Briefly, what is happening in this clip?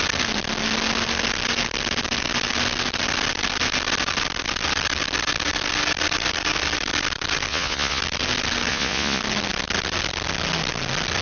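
Onboard sound of a Yamaha FZR1000's inline-four engine at racing speed, under heavy wind rush.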